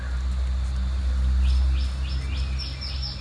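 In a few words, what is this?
bird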